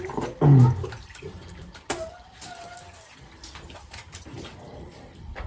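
Hand washing at a basin: water running from a tap, with a short pitched vocal sound about half a second in and a sharp click a little before the middle, followed by a brief held tone.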